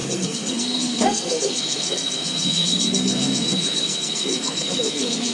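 An insect trilling: a fast, even, high-pitched pulsing trill with a steady high whine beneath it, starting just after the beginning and fading near the end. Faint voices murmur underneath.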